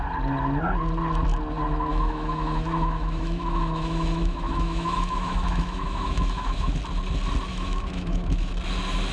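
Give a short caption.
A car's engine driven hard on a dirt track, heard from inside the car.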